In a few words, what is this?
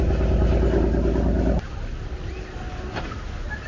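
boat engine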